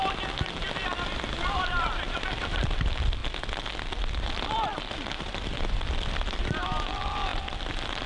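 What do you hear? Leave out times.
Steady rain falling, heard as a dense, even crackle, with distant shouts of players carrying across the pitch.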